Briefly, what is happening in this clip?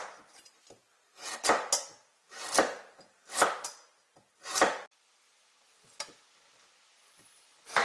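Kitchen knife slicing hard raw quince on a wooden cutting board.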